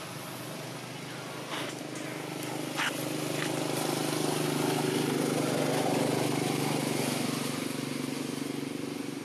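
A motor vehicle's engine passing by, growing louder to a peak about five and a half seconds in and then fading away. A short sharp click about two and a half seconds in.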